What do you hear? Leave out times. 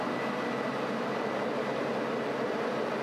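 Dewulf ZKIIIse self-propelled harvester working: a steady mechanical noise of its engine and conveyors.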